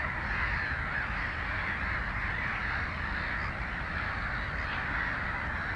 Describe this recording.
canada geese at lake nieder neuendorfer see (a part of the havel river), the city, the country & me: march 17, 2012